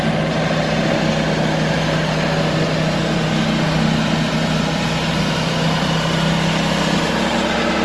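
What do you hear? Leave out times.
Sawmill engine running steadily.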